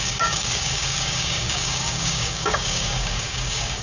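Cubed pork sizzling in oil in a nonstick wok as it is stirred with a wooden spatula, a steady hiss. The spatula clacks sharply against the pan twice, about half a second in and about two and a half seconds in.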